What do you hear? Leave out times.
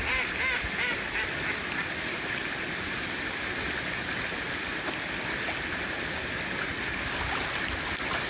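Steady rush of flowing water around a flock of mallard ducks.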